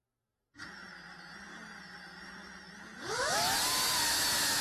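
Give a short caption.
Cinewhoop FPV drone's brushless motors and propellers.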